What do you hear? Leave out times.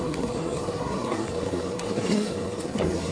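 Car engine running in a low steady hum, heard from inside the cabin.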